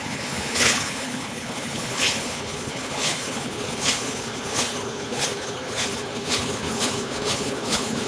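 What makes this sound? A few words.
helicopter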